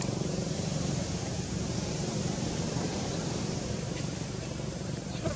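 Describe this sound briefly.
Steady low outdoor rumble, like distant traffic or wind on the microphone, swelling slightly mid-way, with two faint clicks.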